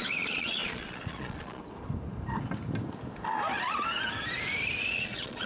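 RC truck's motor whining, rising in pitch as the truck accelerates: a short rising run in the first second and a longer one from about three and a half to five seconds in.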